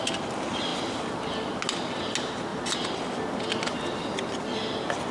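Sharp plastic clicks and small cracks as the glued plastic shell of a Renault Megane 2 key card is pried apart by hand. About a dozen irregular snaps, the loudest about one and a half and two seconds in.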